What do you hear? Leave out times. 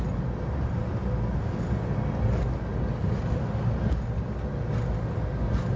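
Freight train of boxcars and refrigerator cars rolling past close by: a steady low rumble of wheels on rail.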